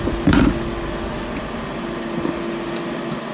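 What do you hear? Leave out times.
Sharp, irregular plastic clicks and knocks as hands handle and work a small 3D-printed plastic gimbal part against a servo.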